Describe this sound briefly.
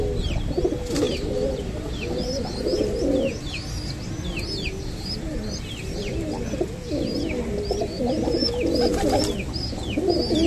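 Domestic pigeons in their loft cooing, many low coos overlapping without a break. Short high chirps repeat over the cooing.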